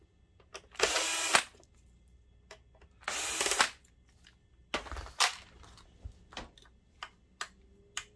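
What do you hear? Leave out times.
DeWalt cordless drill-driver backing out screws from a projector's metal shield.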